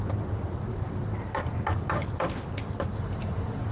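Large kitchen knife knocking and scraping on a wooden cutting board while chopped cilantro sauce is worked together: about six sharp, uneven taps, starting about one and a half seconds in.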